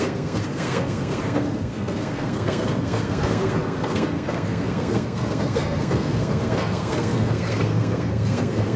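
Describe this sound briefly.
Freight cars, covered hoppers and bulkhead flatcars, rolling past on the track with a steady rumble and repeated clacking of the wheels over the rail joints.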